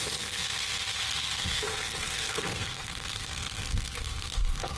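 Butter sizzling and foaming in a frying pan as it browns into a beurre noisette, moved about with a spatula. The sizzle fades gradually, and a few light clicks and knocks come near the end.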